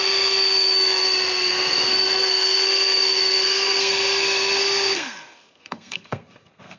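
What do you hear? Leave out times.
Electric hand mixer switched on, its motor spinning up to a steady whine as the beaters work through cake batter.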